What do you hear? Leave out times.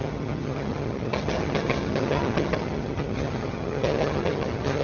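Autorack freight cars rolling past at about 25 mph.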